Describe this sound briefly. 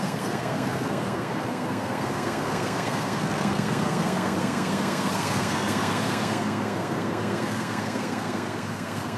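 Road traffic: a steady hum of passing cars.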